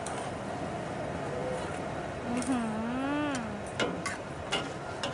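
Two metal spatulas scraping and clanking irregularly against a steel wok as rice vermicelli is stir-fried, over a steady sizzle. A voice is heard briefly around the middle.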